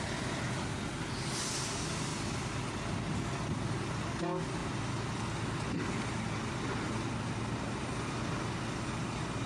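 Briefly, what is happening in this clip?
Heavy diesel dump truck engines running.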